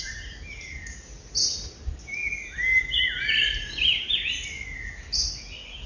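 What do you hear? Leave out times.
Several birds calling: a chorus of short whistled notes that rise and fall, repeated again and again, with higher, sharper calls among them.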